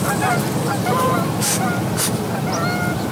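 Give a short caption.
French bulldog digging fast at a gopher hole, with sharp scratches of claws in dirt, among repeated short, high, wavering calls.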